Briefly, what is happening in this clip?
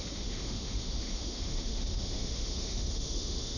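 Wind rumbling on the microphone of a body-mounted camera over a steady high outdoor hiss, with a few faint ticks.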